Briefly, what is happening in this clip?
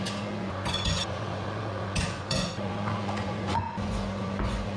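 Stainless steel saucepan on an induction hob: beaten egg poured in.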